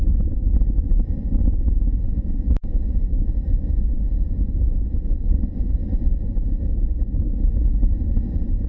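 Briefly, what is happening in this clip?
Honda NC750X motorcycle riding at road speed: a steady low rumble of wind buffeting the microphone mixed with engine and road noise.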